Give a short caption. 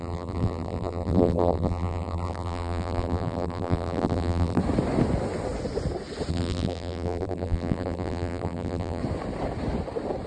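Steady rush of wind on the microphone mixed with skis sliding over groomed snow during a downhill ski run.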